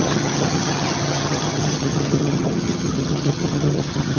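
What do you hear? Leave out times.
Motorcycle engine running steadily while riding along a street, with wind rumbling on the microphone.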